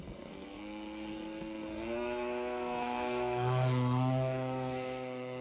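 Radio-control model plane's motor and propeller running in flight. The pitch steps up twice as the throttle is raised, and the sound is loudest as the plane flies past about four seconds in.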